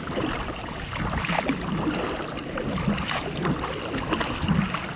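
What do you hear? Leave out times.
Double-bladed paddle strokes on a sit-on-top kayak: repeated splashes as the blades dip in and pull through the sea, over water rushing along the hull.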